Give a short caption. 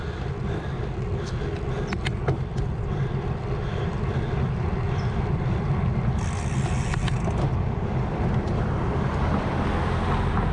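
Road bike riding on pavement: steady tyre and wind rumble on a handlebar-mounted action camera's microphone, with a faint regular ticking from the bike.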